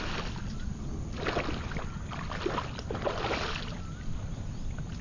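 A hooked fish splashing at the surface close to the bank while it is played on rod and line, in three or four short bursts over a steady low wind rumble. Faint bird chirps come in near the end.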